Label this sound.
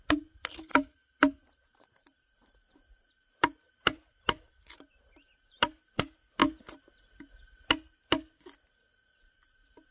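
mallet and chisel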